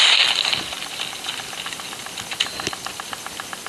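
Rustling in dry vegetation, loudest in the first second, then faint scattered ticks and patter: a small animal moving in the undergrowth, which the investigator thinks is a rabbit.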